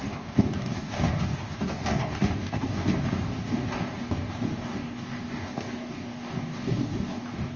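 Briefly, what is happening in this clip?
Hoofbeats of a Welsh Cob moving loose at a trot and canter on an indoor arena's sand footing, in an uneven run of strikes. A steady low hum lies underneath.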